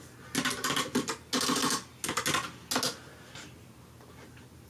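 Typing on a computer keyboard with round keycaps: several quick runs of clicking keystrokes over about two and a half seconds, then it stops.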